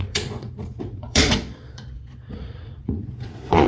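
Side cutters snipping through the tabs of the old circuit board on a Makita 18 V lithium-ion pack: four sharp snips and clicks, with a loud one about one and a half seconds in and the loudest near the end.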